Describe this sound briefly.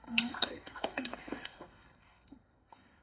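A spoon scraping and clinking against a glass bowl as chocolate mousse is spooned out into stemmed glasses. The sharp clinks and scrapes come in three clusters with short pauses between them.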